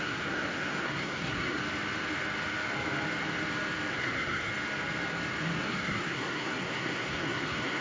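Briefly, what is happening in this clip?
Masterwood Project 300 V2 CNC router running: a loud, steady machine noise with a high whine that comes and goes.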